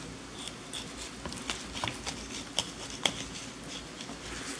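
Knife cutting into a whole surf perch on a wooden cutting board: faint, irregular small clicks and crackles, several a second, as the blade works through the fish.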